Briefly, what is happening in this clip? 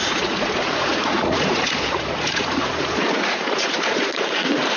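A canoe being hauled up a rocky lakeshore.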